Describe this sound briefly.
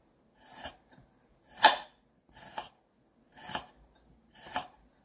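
Chef's knife slicing garlic cloves on a wooden cutting board.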